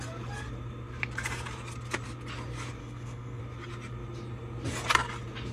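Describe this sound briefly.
Plastic wrapping and cardboard packaging rustling and crinkling as they are handled during an unboxing, in irregular bursts with a few sharp clicks and taps from the box. A steady low hum runs underneath.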